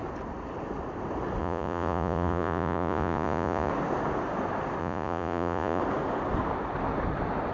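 Sea waves washing and splashing against the rocks of a breakwater, swelling louder about two seconds in, with wind rumbling on the microphone.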